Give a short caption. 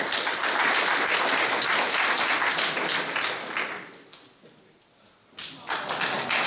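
Audience applauding.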